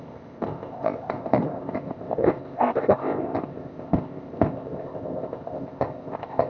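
Paintball markers firing: a quick, irregular series of sharp pops.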